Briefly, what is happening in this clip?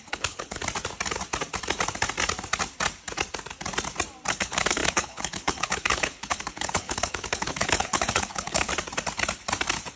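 Several handheld multi-shot firework tubes firing at once, a dense, rapid, unbroken stream of pops and crackles.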